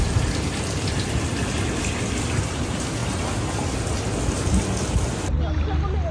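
Water trickling steadily down a small stone garden fountain, as an even splashing hiss. It cuts off abruptly near the end, leaving quieter, calmer background sound.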